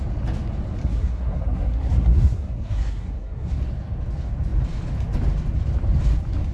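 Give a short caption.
City bus running, heard from inside: a steady low engine and road rumble with occasional light rattles.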